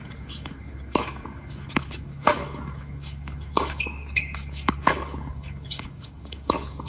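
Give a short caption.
Tennis ball struck with a racket on forehand groundstrokes.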